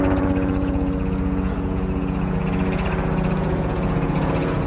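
An engine running steadily: an even, pitched hum with a fast low throb that doesn't change.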